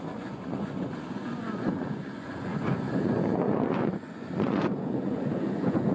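Wind buffeting the microphone of a moving moped, with the moped's small engine running underneath. The wind rush rises and falls unevenly and drops briefly about four seconds in.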